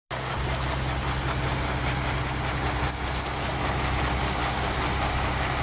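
Combine harvester running steadily while its unloading auger pours threshed wheat onto a pile: a constant low engine drone with an even hiss over it, cutting in abruptly just after the start.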